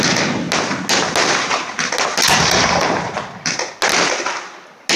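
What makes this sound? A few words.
fireworks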